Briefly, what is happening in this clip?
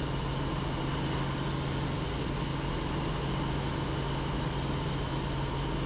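Helicopter in flight: steady engine and rotor noise with a strong, unchanging deep hum.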